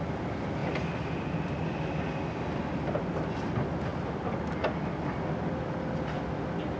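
Hydraulic excavator's diesel engine running steadily as it tears down a building, with scattered sharp clanks and cracks of breaking debris.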